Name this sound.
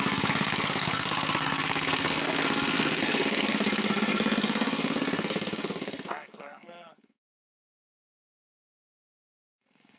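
ATV engine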